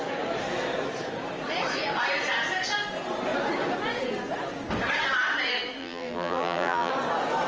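Several people talking at once in a large hall: a chatter of overlapping voices.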